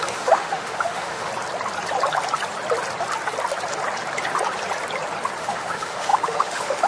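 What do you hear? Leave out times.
Water trickling and babbling like a small stream, a steady rush dotted with many small irregular splashes.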